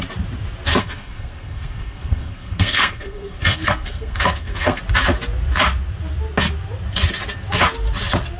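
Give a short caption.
Cleaver slicing a red onion on a bamboo cutting board.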